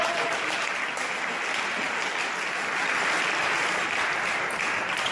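Spectators applauding in a sports hall after a table tennis point, a steady patter of clapping that eases off slightly near the end, with a short shout right at the start.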